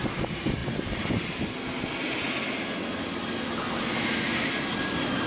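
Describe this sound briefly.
Abrasive drum sanding machine grinding and brushing stainless steel sink panels.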